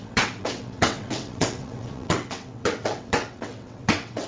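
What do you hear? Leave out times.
Soccer ball being juggled and kicked on a concrete garage floor.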